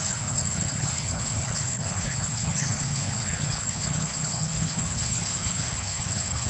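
Insects chirring steadily in forest undergrowth: a thin high drone with a faint pulsing chirp repeating a few times a second, over a low steady rumble.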